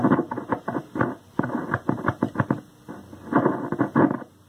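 Static crackling in irregular bursts from a 1932 Aztec cathedral radio's speaker as its volume control is turned; the crackle stops a little after four seconds in.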